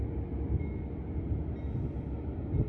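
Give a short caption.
Diesel freight locomotive, a GE AC44i, approaching at the head of a tank-car train: its engine rumbles steadily and grows louder as it nears.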